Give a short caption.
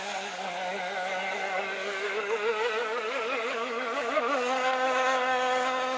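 Radio-controlled speedboat's motor running at high revs: a steady buzzing whine whose pitch wavers and shifts up and down several times as the boat speeds across the water.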